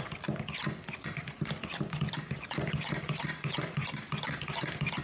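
Boiled potatoes and butter being mashed by hand in a pot, the utensil knocking and scraping against the pot in quick, uneven strokes.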